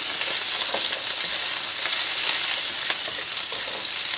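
Sliced red onions sizzling steadily in hot oil in a wok. A spatula stirs them, giving occasional light scrapes and taps against the pan.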